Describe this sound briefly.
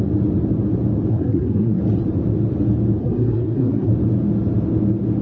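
Steady low rumble of a car driving, engine and road noise running evenly without change.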